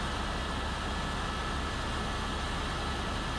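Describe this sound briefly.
Helicopter in steady cruising flight, heard from inside the cabin: a constant loud, deep drone with a thin steady whine over it.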